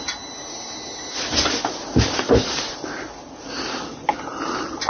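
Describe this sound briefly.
Handling noise from a parked motorcycle with no engine running.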